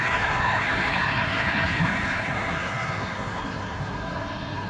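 Massey Ferguson 385 tractor's diesel engine running steadily as it pulls a laser land-leveller blade through loose soil, a little louder in the first couple of seconds and easing slightly after.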